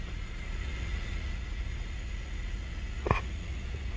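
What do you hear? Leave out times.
Helicopter engine and rotor heard from inside the cabin: a steady low drone, with a few sharp clicks.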